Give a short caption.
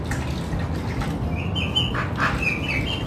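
Caged pet parrot chirping during its bath.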